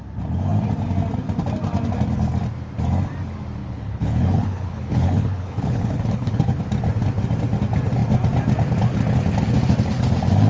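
Turbocharged methanol engine of a Super Stock pulling tractor running hard, surging and dropping back at first, then holding steady and growing louder from about halfway, with a faint rising whine near the end.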